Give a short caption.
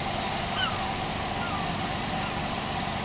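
Birds give short falling calls over a quiet background.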